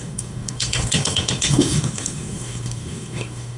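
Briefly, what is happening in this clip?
Kitten paws pattering on a hard floor.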